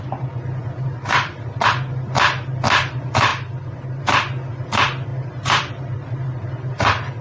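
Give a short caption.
Kitchen knife chopping a red onion on a plastic cutting board.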